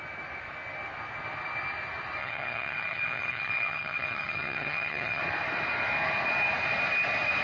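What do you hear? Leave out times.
Boeing 767-300 freighter's twin turbofan engines at takeoff thrust during the takeoff roll, growing steadily louder as the jet approaches and lifts off, with a steady high fan whine over the jet rumble.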